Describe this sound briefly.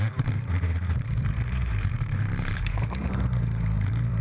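Jet ski engine running at speed across open water, its pitch wavering with the throttle.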